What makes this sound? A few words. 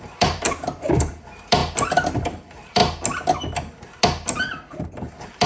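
pressure test pump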